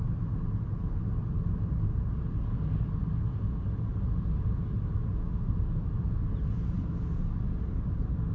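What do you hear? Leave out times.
A 2021 MINI Cooper S E Countryman plug-in hybrid driving, heard as a steady low road and drivetrain rumble with a faint even hum.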